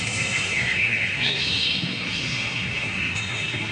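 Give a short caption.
Water of a shallow stream flowing steadily.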